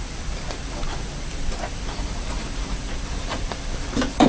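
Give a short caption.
Hands folding and smoothing shirt fabric at a sewing machine: short, scattered rustles of cloth.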